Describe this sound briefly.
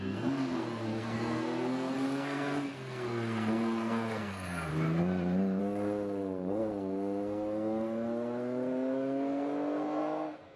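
Rally car engine revving hard, its pitch climbing through each gear and dropping sharply at every shift or lift-off, over several short runs. A sharp loud bang stands out late on.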